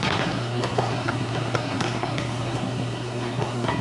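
Plastic fertilizer bags crinkling and rustling in quick irregular crackles as a cat paws at them and noses inside, over a steady low hum.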